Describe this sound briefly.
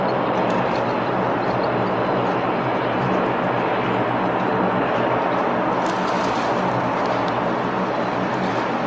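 Mallard ducks quacking.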